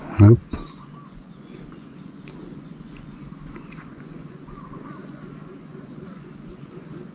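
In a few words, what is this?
insect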